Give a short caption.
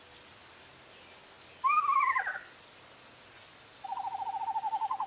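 Male eastern screech owl giving its mating call.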